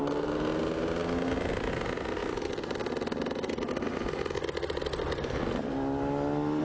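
Onboard sound of a KTM motard motorcycle's engine, rising in pitch as it accelerates shortly after the start, running steadily, then rising again near the end.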